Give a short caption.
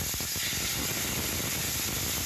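Water boiling hard around corn cobs in a pot, a steady bubbling hiss.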